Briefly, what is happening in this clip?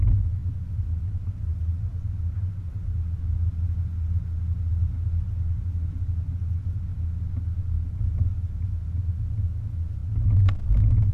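BMW 420 convertible driving with the top down: a steady low rumble of the car and wind on the open cabin.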